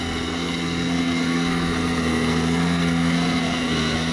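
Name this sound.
tractor engine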